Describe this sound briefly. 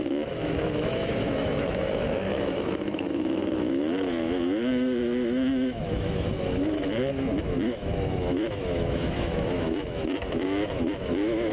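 1985 Honda CR500's two-stroke single-cylinder engine at racing speed, heard from on the bike, rising and falling in pitch over and over as the throttle opens and closes through the gears.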